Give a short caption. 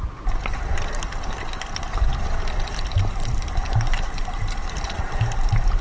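Water sloshing and bubbling around a camera held just below the surface by swimming snorkelers, with many crackling clicks.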